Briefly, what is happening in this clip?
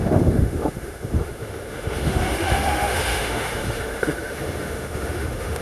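Wind gusting on the microphone over the low rumble of a Jeep Patriot engine as the 4x4 crawls slowly down a rocky step.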